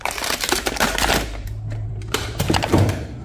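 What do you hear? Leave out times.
Clear plastic packaging crinkling and rustling as hands handle bagged parts in a cardboard box.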